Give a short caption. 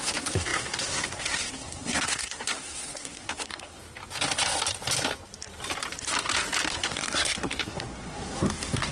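Clatter, knocks and handling noise of someone climbing up into a truck cab, over background noise.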